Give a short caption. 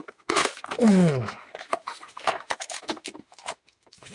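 Foil football card packs crinkling and crackling as they are handled and opened by hand, in quick irregular rustles.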